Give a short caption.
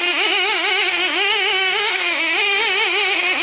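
A few faint scrapes.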